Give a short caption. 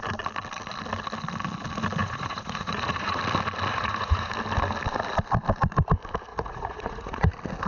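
A strong jet of water spraying onto a ship's deck and splattering over the microphone, a continuous hiss with many small crackles from droplets, over a steady machinery hum.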